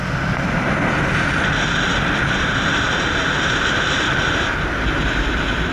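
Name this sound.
wind noise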